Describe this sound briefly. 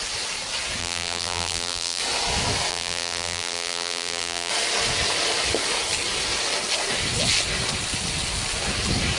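Garden hose spraying a jet of water onto artificial turf: a steady hiss throughout.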